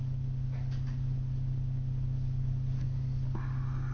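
Loud steady low electrical hum with one overtone, unchanging throughout: typical of mains hum picked up by the meeting-room sound system.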